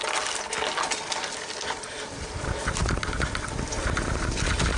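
Trek 920 gravel bike rolling over a dirt and gravel trail, the bike and camera mount rattling with irregular clicks as the tyres crunch. Wind rumbles on the microphone again from about three seconds in.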